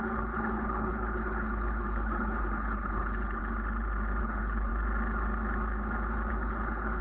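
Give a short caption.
Sport motorcycle's engine running at a steady cruising pace, picked up by a camera mounted on the bike, with wind rush over the fairing.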